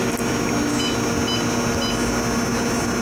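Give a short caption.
Key-press beeps from an APLIC 5000 press brake touchscreen control as a material thickness is typed on its on-screen number pad. There are four short, high beeps.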